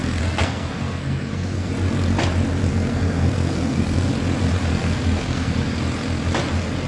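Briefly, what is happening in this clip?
A pack of quarter midget race cars with small Honda single-cylinder engines running together at racing speed around a short oval, a steady mixed engine drone. Faint ticks come now and then over it.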